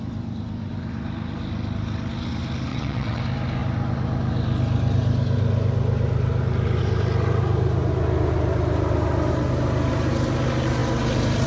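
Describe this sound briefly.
CN train's diesel locomotive passing.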